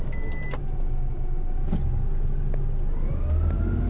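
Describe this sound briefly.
Front-lift garbage truck heard from inside the cab.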